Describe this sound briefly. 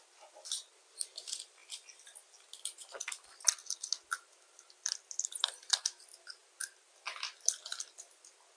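A person chewing french fries close to a clip-on microphone: irregular small smacks and clicks of the mouth.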